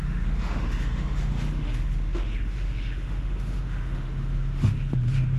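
Old black stationary engine with a big flywheel running steadily, a low even beat with a knock or two about four and a half seconds in, while birds chirp.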